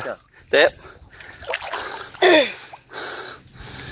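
Short spoken calls, with quieter splashing and trickling of water between them as a gill net is lifted out of a shallow canal.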